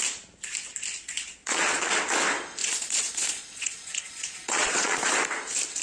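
A group of people clapping: a few scattered claps, then two bursts of applause about three seconds apart, each lasting about a second.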